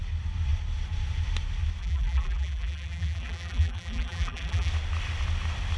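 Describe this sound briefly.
Chevrolet Camaro V8 engine pulling hard at speed, heard inside the car with heavy wind and road rumble.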